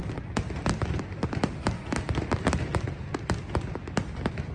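Fireworks display: a rapid, irregular string of sharp bangs and crackling reports, several a second, over a steady low rumble of booms.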